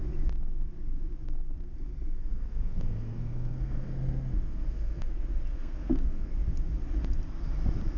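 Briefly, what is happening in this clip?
Steady low wind-and-road rumble on a bicycle-mounted action camera while riding, with scattered light clicks and rattles.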